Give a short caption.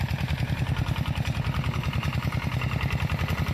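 Diesel farm tractor engine running steadily under load, with a fast, even chugging.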